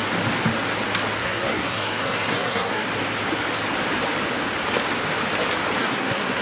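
Steady outdoor ambience, an even hiss, with a few light clicks and a short high chirp of four quick notes about two seconds in.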